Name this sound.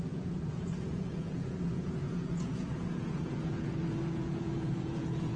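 machinery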